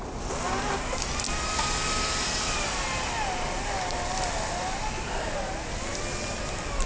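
Wind rumbling on a helmet-mounted action camera's microphone high in a tree, with a few sharp clicks and a faint wavering tone that rises and falls in pitch.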